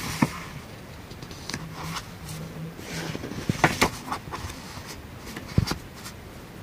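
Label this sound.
book pages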